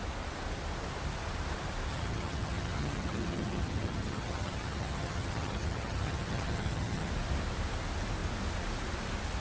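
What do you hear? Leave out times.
Thunderstorm ambience.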